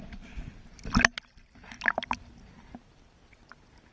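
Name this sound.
water splashing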